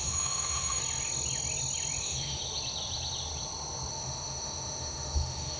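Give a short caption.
Dawn chorus of insects trilling steadily in several high, even tones.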